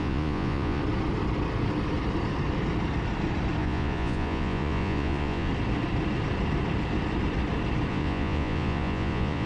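Mahindra 7095 PST tractor's common-rail diesel engine idling steadily.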